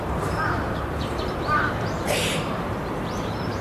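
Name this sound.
animal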